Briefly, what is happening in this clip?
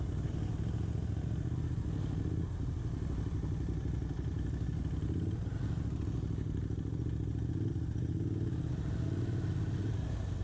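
KTM 390 Adventure's single-cylinder engine running under way, with wind rushing over the microphone.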